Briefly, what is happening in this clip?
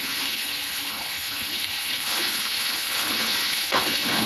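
Grated coconut and jaggery heating in a steel kadai on a gas burner, with a steady faint sizzle.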